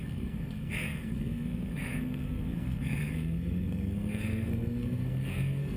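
Busy city road traffic rumbling, with a vehicle's engine rising steadily in pitch as it accelerates through the middle. Soft swishes come about once a second over it.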